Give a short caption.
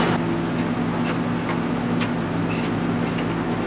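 Hand-lever sheet-metal shrinker clicking a few times as its jaws bite and shrink a steel flange.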